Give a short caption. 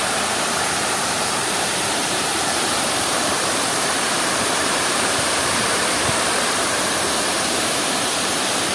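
Water cascading down the face of a masonry dam spillway.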